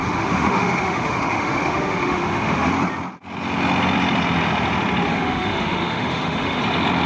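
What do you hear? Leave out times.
Massey Ferguson 241 tractor's three-cylinder diesel engine running steadily under load as the tractor pulls through a mud field.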